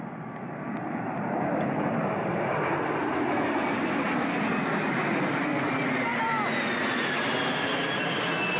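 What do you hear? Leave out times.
Jet engine noise from the four turbofans of the Boeing 747 Shuttle Carrier Aircraft, with a space shuttle riding on its back, passing low overhead.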